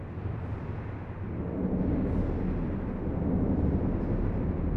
Namur, Belgique - The viaduct
This viaduct is one of the more important road equipment in all Belgium. It's an enormous metallic viaduct on an highway crossing the Mass / Meuse river. All internal structure is hollowed.
This recording is made inside the box girder bridge, which is here in steel and not concrete. Trucks make enormous explosions, smashing joint with high velocity and high burden. Infrasounds are gigantic and make effects on the human body, it's sometimes difficult to sustain.
It was very hard to record as everything terribly vibrate and drowned into infrasound strong waves, but an accomplishment. Flavien Gillié adviced me about this kind of recording, in a smaller structure, and thanks to him. It was a dream to record this mythical box girder.
19 April 2016, 07:45